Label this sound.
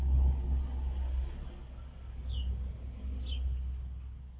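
rumble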